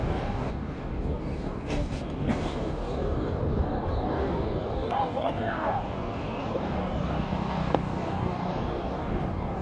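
Steady roadside traffic noise and engine rumble, with a few sharp clicks as a plastic SHAD motorcycle top box is handled and its lid unlatched and opened near the end.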